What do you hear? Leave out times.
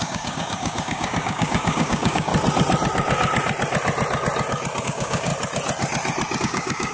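Power tiller's single-cylinder diesel engine running under load with rapid, even firing beats.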